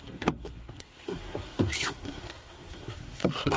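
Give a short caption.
A run of clicks and knocks over a low rumble.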